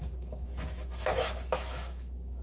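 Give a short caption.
Scattered clicks and knocks of a range power cord's plug being handled and pushed into a 240-volt range receptacle, over a steady low hum.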